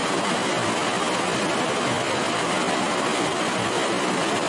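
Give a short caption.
Water pouring over a low concrete weir into churning white water below, a steady rushing noise.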